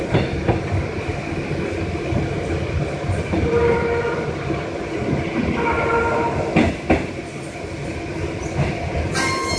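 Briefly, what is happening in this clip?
Metro train running, heard from inside the car: a steady rumble and a high whine, with wheels clicking over rail joints and switches.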